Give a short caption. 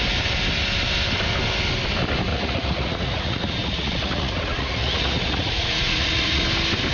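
MV Agusta Turismo Veloce Lusso's three-cylinder engine pulling hard, its pitch climbing and dropping again and again as it runs up through the gears, over steady wind rush on the microphone.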